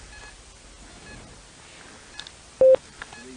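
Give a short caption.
Touring motorcycle engine running at low speed with an even pulsing rumble.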